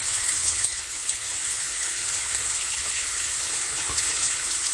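Syrniki (cottage-cheese pancakes) frying in hot oil in a pan on high heat: a steady sizzle, with a couple of faint ticks, about a second in and again near the end.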